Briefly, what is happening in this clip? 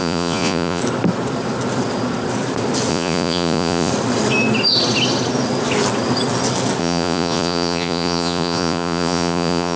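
Honey bees humming steadily at an open hive, a low, even drone of many wings.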